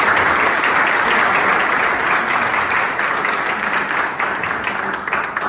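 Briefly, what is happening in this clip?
A small audience clapping.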